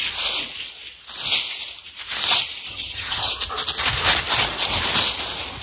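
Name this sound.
leaves rustling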